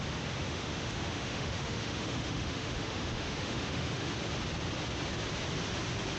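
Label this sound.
waterfall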